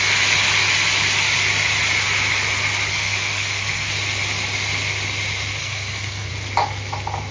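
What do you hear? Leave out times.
Water poured into a hot pan of oil-fried vegetables, sizzling and hissing loudly.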